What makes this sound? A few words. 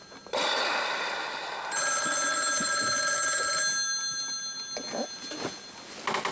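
telephone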